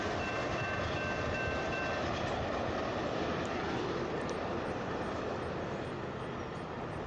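Amtrak Coast Starlight Superliner passenger train rolling away on the rails, its rumble fading steadily as it recedes. A steady high ringing tone sounds over it and stops about two seconds in.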